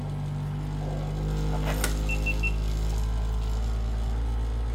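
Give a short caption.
Bambu Lab A1 Mini 3D printer's stepper motors buzzing through its XY mechanical-mode (resonance) sweep, part of its automatic calibration before a print.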